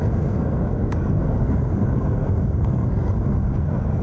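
Lava fountain erupting: a loud, steady, low rumble of gas and molten lava jetting from the vent, with two faint cracks, about a second in and near three seconds.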